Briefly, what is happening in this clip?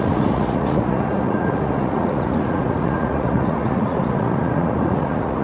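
Steady low rumble of distant vehicle noise, with a faint steady high tone and a few light clicks over it.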